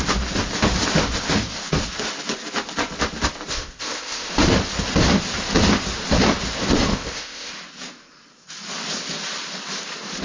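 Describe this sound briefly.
Fabric of a down-filled sleeping bag rustling and swishing in irregular bursts as it is shaken and handled, fluffing out down that was compressed in vacuum-sealed packing.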